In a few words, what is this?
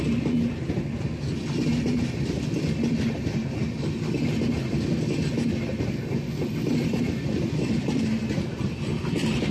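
train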